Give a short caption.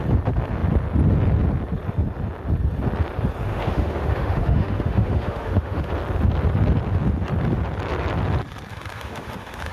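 Wind buffeting the microphone of a moving vehicle, with road noise underneath.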